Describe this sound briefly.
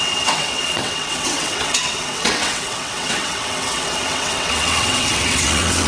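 Mazak Integrex e-1600V/10S multitasking machine milling slots in a large steel ring.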